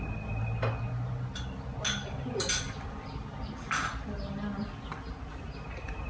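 A few sharp clinks and knocks of dishes and utensils being handled at a kitchen counter, over a quiet low hum. A faint steady high tone sounds during the first second.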